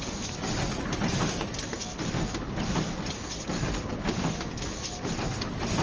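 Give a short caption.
Wohlenberg 44FS50 three-knife trimmer and its conveyors running: a steady mechanical clatter with rapid, repeated clicking.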